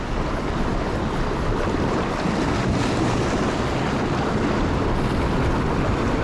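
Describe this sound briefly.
Sea waves washing over a rocky shore, with wind buffeting the microphone.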